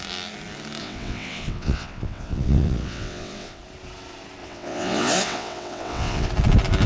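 Small two-stroke Cobra youth motocross bike engine revving and changing pitch as it rides the track. Its pitch climbs sharply in a rev about four and a half seconds in, and it gets louder toward the end as the bike comes nearer.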